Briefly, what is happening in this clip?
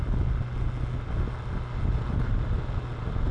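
Suzuki Bandit 650 on the move, heard through a cheap camera clamped to the front fork: a dense, loud low rumble of engine, tyre and wind.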